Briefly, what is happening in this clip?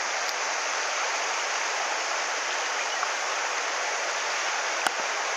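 Steady rush of a stream's current running over shallow riffles, with a few scattered light clicks.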